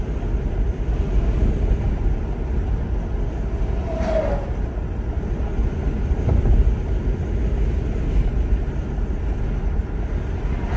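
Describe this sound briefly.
Steady engine and tyre rumble of a moving car, heard from inside the cabin.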